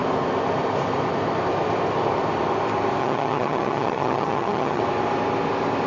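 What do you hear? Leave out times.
Cabin noise of a MAN NL323F A22 Gemilang city bus on the move at low road speed: a steady drone from the engine and drivetrain, with a steady whine above it.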